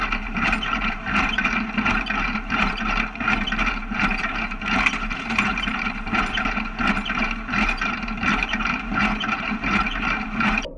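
Hesston 4590 small square baler running close up while baling hay: a steady mechanical hum with a fast, even rhythm of metallic clanks from the plunger, packer and knotter mechanism. Near the end it cuts abruptly to a deeper, muffled rumble.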